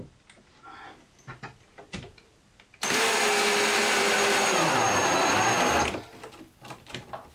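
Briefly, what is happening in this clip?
Power drill driving screws into timber.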